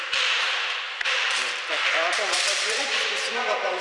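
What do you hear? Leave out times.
Woodworking noise on a wooden game frame.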